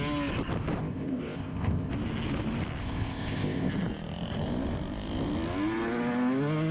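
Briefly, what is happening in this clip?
Dirt bike engine running hard under load, its pitch surging up and falling back as the throttle is worked.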